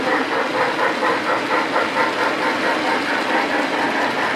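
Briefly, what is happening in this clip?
HO-scale model freight train running past on the track.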